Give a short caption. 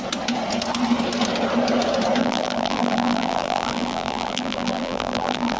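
Miniature railway train running along the track: a steady hum and rumble, with wheels clicking sharply and irregularly over rail joints and points.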